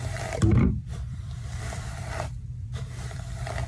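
A Tangle Teezer detangling brush drawn down a section of natural 4c hair: three scratchy brushing strokes, each about a second or so long. A short, louder thump comes about two-thirds of a second in.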